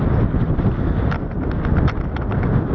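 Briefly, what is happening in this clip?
Heavy wind buffeting the microphone on a small boat under way, a loud low rumble.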